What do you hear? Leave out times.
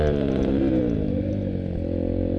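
Dirt bike engine revving up and down as it rides a trail.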